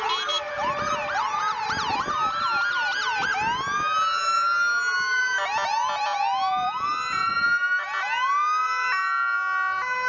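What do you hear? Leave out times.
Sirens of several emergency vehicles passing in a convoy.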